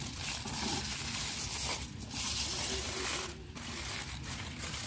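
Aluminium foil crinkling and rustling as it is peeled back off a pot, in several noisy bursts with short pauses between them.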